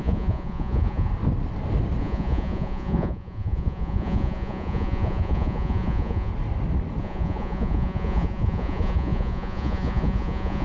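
Heavy wind buffeting on a helmet-mounted camera's microphone as a road cyclist rides at speed, with a brief lull about three seconds in.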